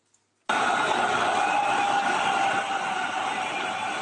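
A loud burst of crowd noise, like cheering, that starts suddenly under a second in and cuts off abruptly after about four seconds, typical of a sound clip played into the stream.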